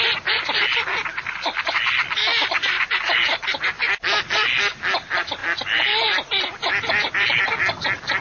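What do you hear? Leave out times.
Mallards and another duck species quacking and calling over each other in a dense flock chorus.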